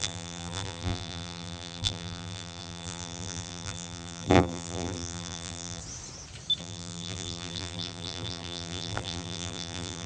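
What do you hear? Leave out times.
Birds chirping outdoors.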